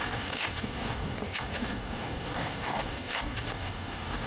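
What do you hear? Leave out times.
The soft side of a dry sponge being torn apart by hand.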